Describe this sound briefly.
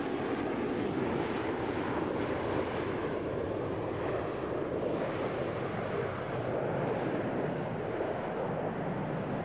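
Harrier GR9A jump jet's Rolls-Royce Pegasus engine in a low display pass.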